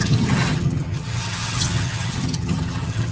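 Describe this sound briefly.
A soapy sponge squeezed and kneaded again and again in rubber-gloved hands over a stainless steel sink, with wet squelching and dripping. A steady low hum runs underneath.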